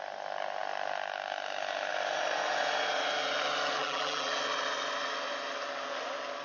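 Electric-powered large-scale RC model AS-350 Ecureuil helicopter with a 2.5 m rotor flying past: a steady whine from its motor and drive with the rotor's rushing sound. It grows louder from about half a second in, is loudest in the middle, then fades as it passes.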